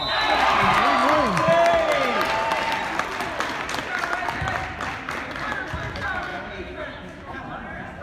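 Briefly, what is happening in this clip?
Basketball game on a hardwood gym floor: the ball dribbling and bouncing, sneakers squeaking, and indistinct voices of players and spectators echoing in the hall.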